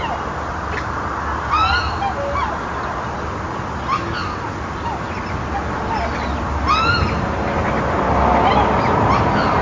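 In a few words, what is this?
swan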